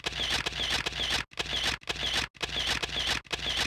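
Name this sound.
camera shutter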